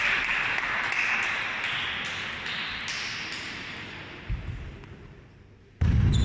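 Celluloid/plastic table tennis balls clicking on the table and on rubber paddles, a string of sharp taps against hall noise. A little over five and a half seconds in, a sudden loud low rumble cuts in, with more ball clicks over it as a rally starts.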